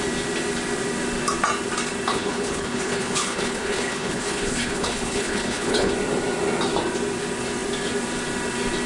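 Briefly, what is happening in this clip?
Steady rush and hum of a commercial wok burner, with a metal ladle clinking and scraping against a wok as onions are stir-fried. There are scattered sharp metal knocks.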